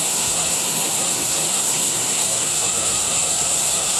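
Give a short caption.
Baker Products Model 3665D band sawmill running steadily as its band blade cuts lengthwise through a long cedar log.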